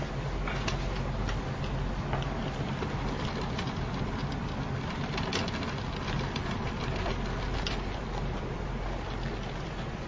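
Handling noise from a DVD box set and its discs held close to the microphone: soft rustling with a few scattered light clicks, over a steady low hum.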